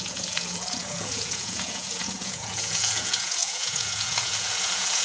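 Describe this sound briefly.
Masala-coated whole fish sizzling in coconut oil in a non-stick frying pan while it is turned over with a spatula and fork, with light taps of the utensils on the pan.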